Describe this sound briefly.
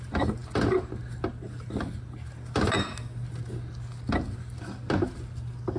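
Scattered light knocks and clicks of metal transmission parts handled by hand as a Subaru 5EAT automatic transmission's oil pump assembly is lined up and seated on its aluminium housing.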